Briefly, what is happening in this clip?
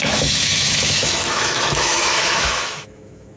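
Butter sizzling as it melts and foams in a hot frying pan.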